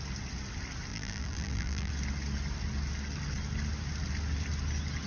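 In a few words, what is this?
fountain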